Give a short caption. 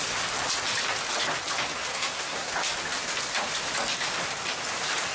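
Hail falling with heavy rain onto concrete steps and lawn: a dense, steady hiss of rain dotted with many sharp ticks of hailstones striking and bouncing.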